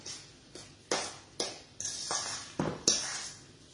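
A spoon stirring a thick, chunky dip in a stainless steel mixing bowl: a handful of irregular scrapes and knocks against the metal.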